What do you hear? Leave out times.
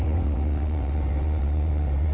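Honda Monkey's single-cylinder four-stroke engine running steadily under way.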